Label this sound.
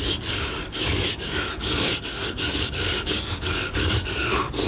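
breathing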